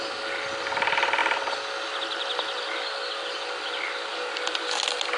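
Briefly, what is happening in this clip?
Nuttall's woodpecker drumming on a birch tree.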